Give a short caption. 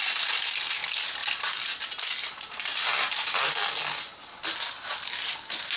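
Aluminium foil crinkling as a sheet is folded over by hand and the crease pressed flat with the fingers.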